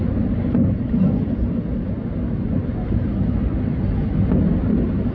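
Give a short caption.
Distant aerial fireworks bursting with five sharp booms at uneven gaps.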